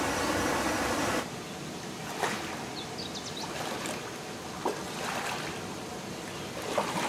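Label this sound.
wading splashes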